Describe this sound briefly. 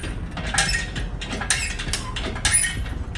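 Scattered metallic clanks and clinks as the engine and shop hoist are worked to pull the engine out of the car, over a steady low rumble.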